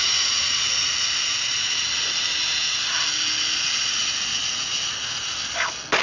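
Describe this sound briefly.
A small explosive charge buried in dirt goes off with a sharp bang.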